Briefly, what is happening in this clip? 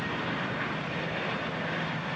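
McDonnell Douglas DC-10 on approach with its landing gear down, its three jet engines giving a steady rumble. A thin whine on top slowly falls in pitch.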